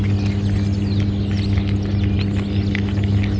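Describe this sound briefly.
Cats crunching dry kibble: many small, sharp crunches at an uneven pace over a steady low hum.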